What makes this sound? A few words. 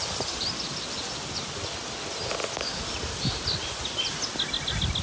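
bird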